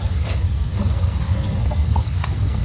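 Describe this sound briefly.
Steady insect chorus: a continuous high-pitched drone in two close pitches, over a low steady rumble, with a few faint ticks.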